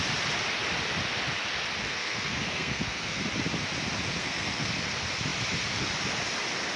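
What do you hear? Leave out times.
Steady hiss of surf washing on a sandy beach.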